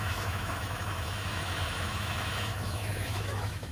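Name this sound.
heat tool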